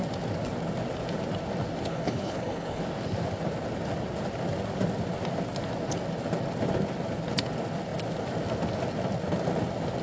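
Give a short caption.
Rain falling steadily on the roof of a ute, heard from inside the cabin, with a few sharper ticks standing out.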